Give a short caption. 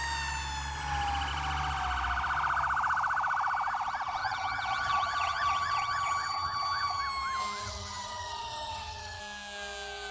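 Several fire trucks' sirens sounding together as the trucks drive slowly past: overlapping slow wails rising and falling, with stretches of fast yelping.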